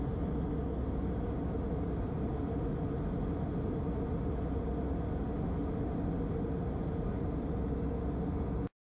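Steady jet airliner cabin noise in cruise flight, the engines and rushing air heavy in the low end, heard from a window seat. It cuts off suddenly near the end.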